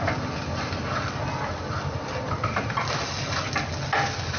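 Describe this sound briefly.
Oil sizzling in spells under a paratha frying in a nonstick pan, with a wooden spatula scraping and clicking against the pan as the bread and egg are pressed and turned.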